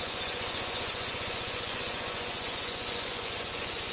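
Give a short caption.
Gravely walk-behind plow tractor's engine running steadily, warming up after a cold start in freezing weather, with the choke already off.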